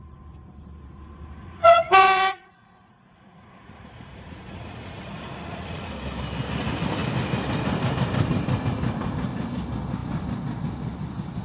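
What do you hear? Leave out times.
Locomotive horn giving two quick blasts.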